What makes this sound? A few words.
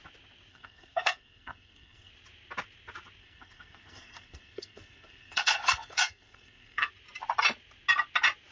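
ceramic plate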